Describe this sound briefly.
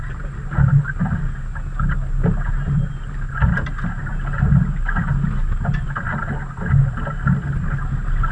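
Water slapping against a small fishing boat's hull and wind, with frequent short knocks and clatters of the boat and gear.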